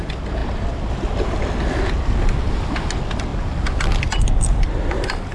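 Wind buffeting the microphone in a steady low rumble, with scattered small metallic clicks and rattles that come more often in the last couple of seconds.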